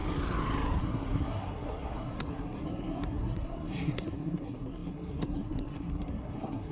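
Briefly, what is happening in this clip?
Wind on the microphone and tyre noise as a mountain bike rolls over a brick-paved road, with a steady hum through most of it and a few sharp clicks from the bike.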